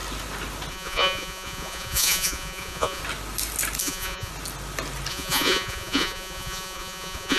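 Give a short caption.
Close-up chewing and mouth sounds of a man eating rice with fried dried fish by hand, with scattered sharp clicks and smacks.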